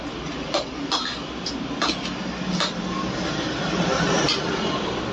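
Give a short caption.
Metal fork and spoon clinking against a ceramic plate as food is cut and scooped: about eight separate sharp taps, unevenly spaced.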